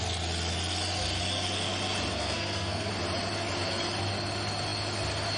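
Heavy box truck's diesel engine running at low speed close by, a steady low rumble, with a faint high whine that cuts off near the end.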